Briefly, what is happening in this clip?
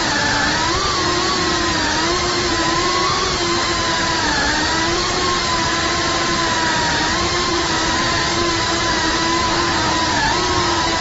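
FPV drone's electric motors and propellers whining, heard from on board.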